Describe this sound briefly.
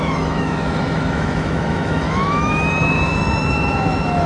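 Two airport fire-rescue truck sirens wailing slowly and overlapping, each rising, holding its pitch.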